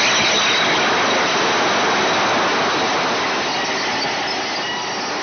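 Big Thunder Mountain Railroad's mine-train roller coaster running along its track: a steady rush and rumble of the wheels, with a faint high wheel squeal near the start. It grows slowly quieter as the train runs on.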